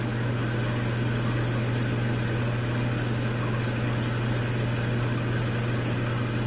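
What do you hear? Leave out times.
Aquarium pump running steadily: a low hum under an even hiss of moving water.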